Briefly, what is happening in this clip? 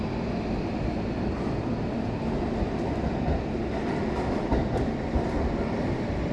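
Onboard running sound of a JR E233-1000 series electric train pulling out of a station: a steady rumble of wheels on rail.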